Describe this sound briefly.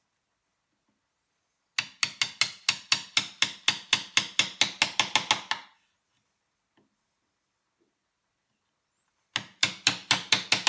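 Wooden mallet striking a chisel to chop out the waste of half-blind dovetail sockets.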